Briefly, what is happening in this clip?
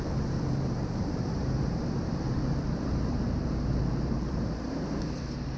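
Speedboat engines running hard under way, a steady low drone, over rushing, churning water and wind buffeting the microphone.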